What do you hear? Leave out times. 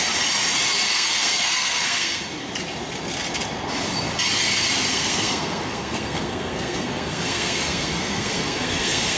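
Freight cars of a slow-moving freight train rolling past, their steel wheels squealing with several steady high-pitched tones over the rumble and clatter of wheels on rail.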